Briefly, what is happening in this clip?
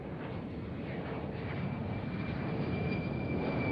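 Jet airliner engines.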